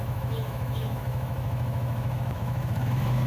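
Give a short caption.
Motorcycle tricycle's engine running steadily, heard from on board as it rides along a street.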